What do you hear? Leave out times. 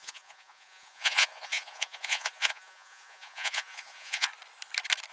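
Steel wool and 400-grit sandpaper rubbing over the painted cast iron pieces of a mantel clock case in scratchy bursts. Frequent sharp clicks and knocks come from the metal parts being handled and set down on a wooden bench.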